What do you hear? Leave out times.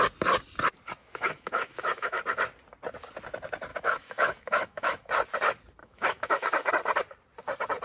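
Scraping the inside of a halved calabash gourd shell, cleaning the last pulp off the wall to make a bowl.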